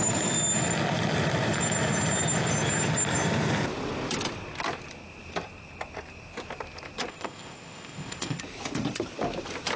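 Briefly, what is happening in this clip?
A car driving up, its engine and tyre noise growing steadily louder.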